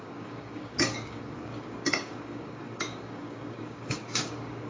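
Spoon and fork clinking against a plate while eating. There are five light clinks roughly a second apart, and the last two come close together.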